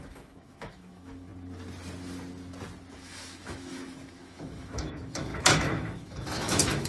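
Metal-framed wire-mesh enclosure knocking and rattling as a lioness tugs at a toy held through the mesh: one sharp knock about five and a half seconds in, then a cluster of knocks around seven seconds. A low steady hum runs underneath in the first half.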